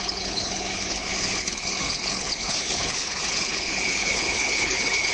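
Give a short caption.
Automatic pipe-drilling machine running: electric-motor drill spindles boring holes through a steel scaffolding pipe, a steady machine hum with a high whine that shifts in pitch and breaks off a few times.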